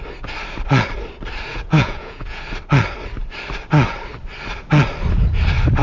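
A runner's heavy breathing: a voiced exhale about once a second, each one falling in pitch. About five seconds in, a low rumble comes in under it.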